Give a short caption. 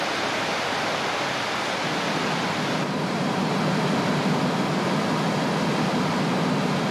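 Steady din of factory machinery, overhead conveyors and a press running.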